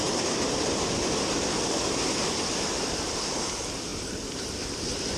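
Ocean surf breaking and washing up the beach, with wind rumbling on the microphone. The wash eases a little past the middle and builds again near the end.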